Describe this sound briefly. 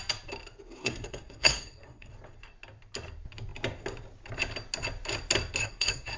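Aluminium extrusion frame parts and bolts of a 3D printer being handled.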